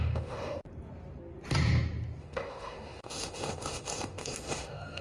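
Flat of a cleaver smacking a live carp's head against a wooden chopping board to stun it: a sharp smack right at the start and a second one just under one and a half seconds in, followed by lighter knocks and clicks.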